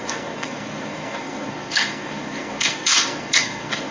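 Clear adhesive tape pulled from a roll and torn: a few faint ticks, then a quick run of short, sharp rips and snaps in the second half, the loudest and longest about three seconds in.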